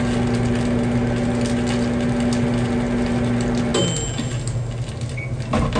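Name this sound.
appliance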